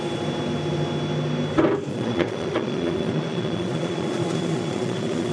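Volvo excavator's engine and hydraulics running steadily, heard from inside the cab while the bucket is moved, with a steady hum and a short knock and a couple of faint clicks about one and a half seconds in.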